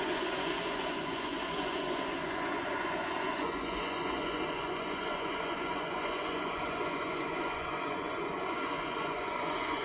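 Handheld gas blowtorch burning with a steady hiss as it heats soldered copper pipe joints until the solder melts.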